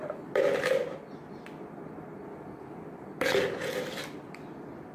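A spoon knocking and scraping inside a plastic mixing bowl, scraping out the last of a sour cream and egg cake filling. It comes in two short bursts, each a sharp knock followed by a brief scrape.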